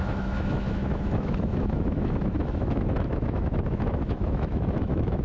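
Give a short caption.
A fishing boat's outboard motor running under way, with heavy wind buffeting on the microphone.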